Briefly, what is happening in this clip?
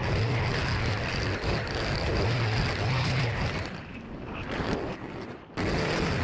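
Petrol brush cutter running at high throttle while cutting grass and weeds.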